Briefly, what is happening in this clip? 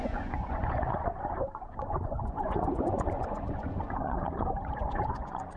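Muffled rushing and gurgling of river water as heard underwater.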